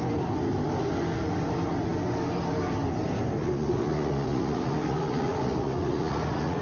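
A pack of 305 winged sprint cars racing around the track, their small-block V8 engines running hard together in one steady, loud engine noise.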